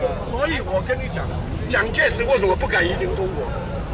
Ketagalan Boulevard, Taipei - Ketagalan Boulevard
Ketagalan Boulevard, Distant election propaganda speeches, Rode NT4+Zoom H4n
中正區 (Zhongzheng), 台北市 (Taipei City), 中華民國, 10 December